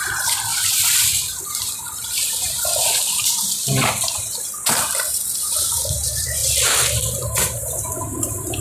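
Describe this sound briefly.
Rustling and crackling of dry brush and grass stalks as someone pushes through thick undergrowth and pulls at the stems, with several sharp snaps of breaking stalks.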